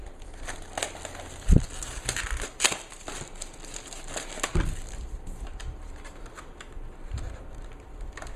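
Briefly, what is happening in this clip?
Clear plastic shrink wrap being cut, peeled and pulled off a small cardboard retail box, crinkling and crackling throughout, with a few sharp clicks.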